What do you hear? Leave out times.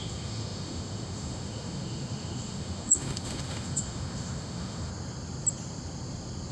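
Songbirds calling.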